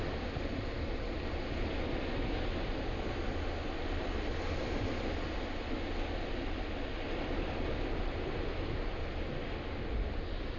carro, beach, seaside
At the beach in the early morning. The sound of the sea waves, seagulls and the sonorous drum of big garbage cans that are emptied in this early daytime.
international ambiences and scapes and holiday sound postcards
Martigues, France